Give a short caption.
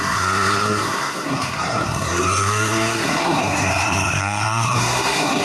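Farmatrac tractor's diesel engine running and being throttled up.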